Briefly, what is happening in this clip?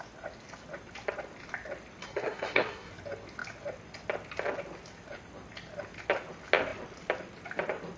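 Rottweiler gnawing on a raw knuckle bone: irregular clicks and scrapes of teeth on bone, with a few sharper ones standing out.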